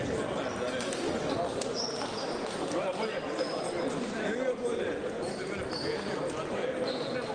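Table tennis balls clicking off tables and bats at several tables, echoing in a large sports hall, over a steady murmur of many voices. A few short high squeaks, from shoes on the hall floor, come through at intervals.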